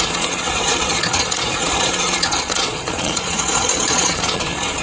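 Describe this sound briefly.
Steel balls running through a 3D-printed PLA marble machine with a chain-and-bucket lift and spiral tracks, rolling and rattling on the plastic. Over the rolling there is a dense, irregular run of sharp clicks as the balls drop and strike each other and the track.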